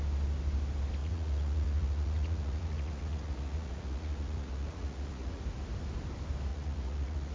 Terschelling, Oosterend - Oosterend opname 1
Its very quiet!